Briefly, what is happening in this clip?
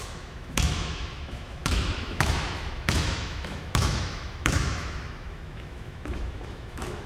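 A basketball being dribbled on a hardwood gym floor.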